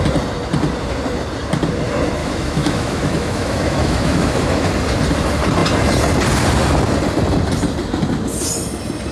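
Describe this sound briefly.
Freight train of autorack cars passing close by at speed: a steady rumble and clatter of steel wheels over the rail joints.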